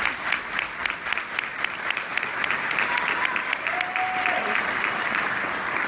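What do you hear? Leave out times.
Audience applauding.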